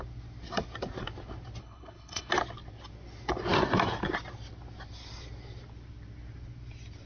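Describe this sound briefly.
Plastic vacuum cleaner parts being handled and fitted together: scattered clicks, taps and scraping in irregular clusters.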